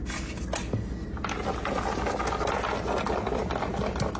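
Chopped bell pepper and onion being shaken from a clear plastic container into a plastic tub of chopped vegetables: a light, irregular rustle with scattered soft clicks.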